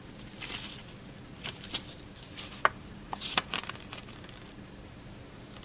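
Folded paper instruction leaflet being unfolded by hand: faint, scattered paper rustles and a few small ticks, stopping after about four seconds.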